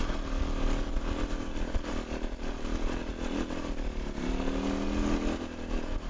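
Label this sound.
dirt bike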